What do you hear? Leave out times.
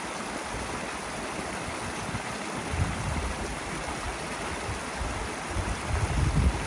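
Shallow mountain stream rushing over stones in a steady, even wash.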